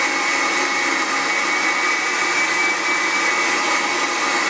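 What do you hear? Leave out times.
Countertop blender running steadily, churning milk, vanilla ice cream and strawberries into a milkshake: a steady motor whine over the rush of the liquid.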